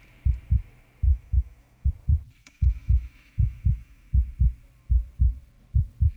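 A slow, steady heartbeat: low double thumps (lub-dub) about 75 to the minute, over a faint hiss.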